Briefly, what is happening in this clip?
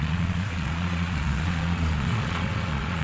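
Farm tractor engine running as it works the field, a low, steady drone whose pitch rises and falls a little as the engine load changes.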